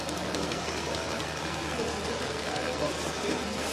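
Indistinct chatter of a gathered crowd over a steady low hum.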